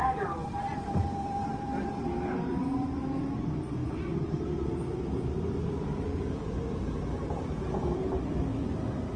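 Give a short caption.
Siemens C651 metro train pulling out of an underground station.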